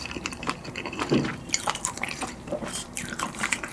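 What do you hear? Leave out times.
Close-miked eating sounds of someone chewing soft stir-fried instant noodles: many wet mouth clicks and lip smacks.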